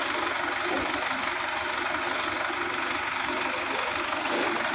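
JCB 3DX backhoe loader's diesel engine idling steadily, a dense even running sound.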